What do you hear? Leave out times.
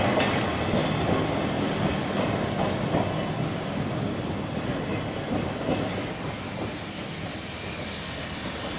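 Manx Electric Railway electric tramcars and trailers running past, their wheels rumbling and clattering on the rails.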